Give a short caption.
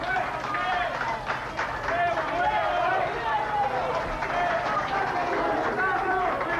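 Men's voices shouting and talking, words unclear, with no other distinct sound.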